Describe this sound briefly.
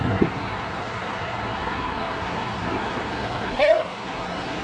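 A city transit bus's diesel engine running as the bus drives up, passes close by and pulls away.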